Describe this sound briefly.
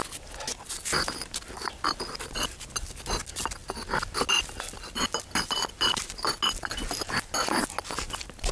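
Concrete pavers being stacked one by one onto a lightweight concrete test panel as a load: repeated irregular clacks and short scrapes of block set down on block.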